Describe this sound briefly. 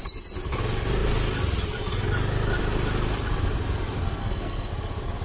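Scooter engine running with a steady low rumble of wind on the microphone while riding.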